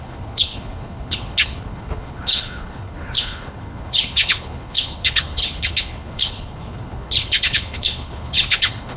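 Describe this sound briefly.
Flock of Eurasian tree sparrows chirping.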